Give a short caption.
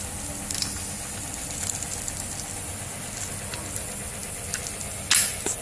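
Scattered light clicks and clinks of metal parts being handled as an angle grinder is fitted and bolted into its cut-off stand, about a dozen in all, over a steady background hum.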